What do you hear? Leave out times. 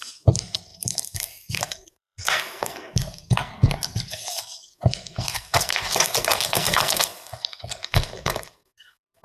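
Silicone spatula mixing egg yolk into creamed butter and powdered sugar in a glass bowl: wet, sticky squelching and scraping against the glass in two long spells.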